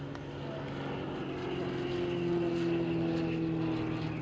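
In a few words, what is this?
propeller aircraft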